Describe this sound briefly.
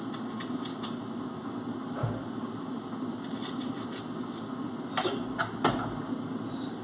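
Dishes and utensils being handled.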